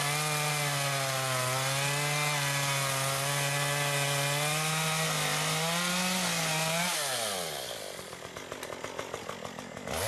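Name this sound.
chainsaw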